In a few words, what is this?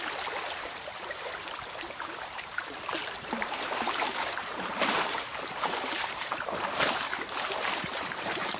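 stream water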